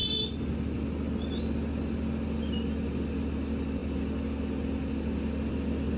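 A large vehicle's engine idling, a steady hum, with a short high-pitched sound lasting about half a second at the start.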